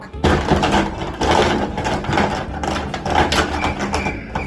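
Markers clattering and clicking against each other as a hand rummages through them in a bowl, in quick irregular rattles.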